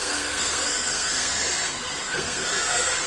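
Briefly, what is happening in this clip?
Several radio-controlled dirt oval race cars running laps together. Their motors whine at several high pitches at once, each rising and falling as the cars accelerate down the straights and back off into the turns, over a steady hiss.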